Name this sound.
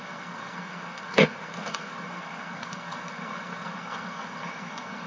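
mouse click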